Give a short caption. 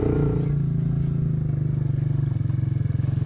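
Quad bike engine running steadily while the bike drives along towing a trailer.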